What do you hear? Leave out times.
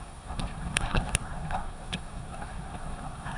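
Mountain bike rolling over a rough, rutted dirt singletrack: steady rattle and tyre noise.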